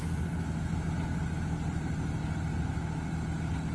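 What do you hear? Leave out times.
Heavy dump truck diesel engines running while their hydraulic hoists tip the loaded beds and the soil slides out.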